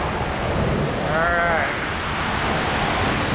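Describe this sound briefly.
Rushing whitewater of a river rapid beside a rowed dory.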